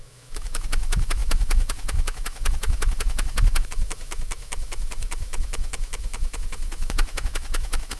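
Fast typing on an Iqunix EZ63 mechanical keyboard with Gateron Jade Pro magnetic switches: a dense, rapid run of keystroke clacks with a strong low thud under them. It starts about half a second in and stops just before the end.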